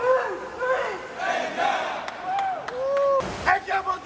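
A swim team shouting a cheer together: a crowd of young voices yelling short calls in a steady rhythm, about two a second, with one longer drawn-out shout about three seconds in.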